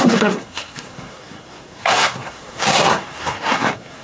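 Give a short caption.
A shovel scraping and digging into soil on a basement earth floor.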